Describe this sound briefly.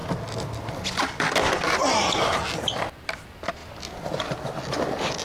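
Skateboard wheels rolling over stone paving.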